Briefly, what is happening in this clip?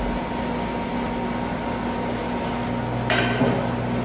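Steady hum of a rolled-ice-cream machine's refrigeration unit running under the cold steel pan.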